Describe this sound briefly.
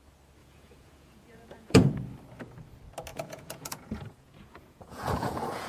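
Handling noise.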